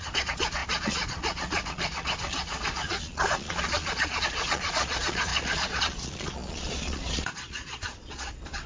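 Metal spoon scraping and rubbing against a fine wire-mesh strainer as a soft white mash is pressed through it into a bowl: a quick run of faint scraping strokes, thinning out near the end.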